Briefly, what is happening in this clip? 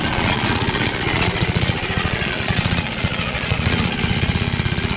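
1959 Mitsubishi Silver Pigeon C83 scooter's single engine running steadily close by, with a rapid, even firing beat.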